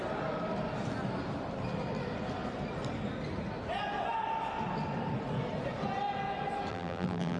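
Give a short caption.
Indoor futsal match heard in a large echoing hall: the ball being played and knocked about on the court, under a constant wash of crowd voices with several held calls or shouts standing out.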